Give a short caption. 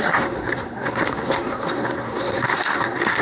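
Quick, irregular clicking and rustling of small parts being handled: a metal engine clip is being fitted to a cardboard rocket body tube.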